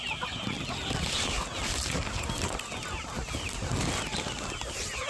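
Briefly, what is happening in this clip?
Large flock of chickens clucking and calling over one another.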